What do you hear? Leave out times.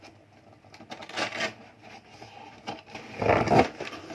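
Large cardboard shipping box being handled and lifted.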